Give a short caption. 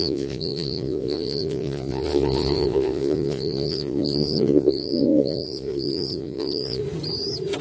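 Many homing pigeons cooing in a loft, their coos overlapping into a steady low sound.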